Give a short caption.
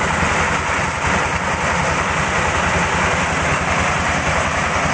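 Diesel-powered corn sheller running steadily under load: engine and threshing drum making a loud, continuous mechanical noise as corn is fed in and shelled kernels pour out.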